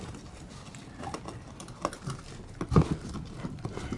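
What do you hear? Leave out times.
A crowd of golden hamsters scrabbling and jostling on newspaper as they eat, with paper rustling and crinkling and many small clicks and scratches.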